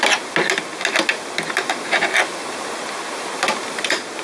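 Plastic clicks and taps as the A-Power add-on bar is pushed and slid onto the front of a PS3 Slim's plastic case and its catch engages: a quick run of clicks in the first second, a few scattered ones, a short lull, then two more near the end.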